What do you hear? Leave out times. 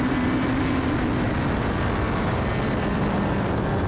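Onboard sound of a USAC midget race car's four-cylinder engine running hard at racing speed, loud and steady.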